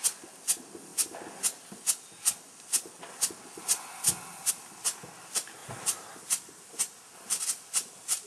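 A 'Laser Flash' strobe firework burning, its strobe giving sharp pops about two or three times a second over a steady hiss.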